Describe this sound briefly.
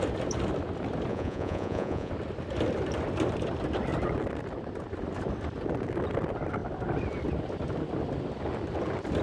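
Wind buffeting the microphone over the steady rumble of a bakkie (pickup truck) driving on a rough dirt road, heard from the open back of the truck, with scattered knocks from the bumpy track.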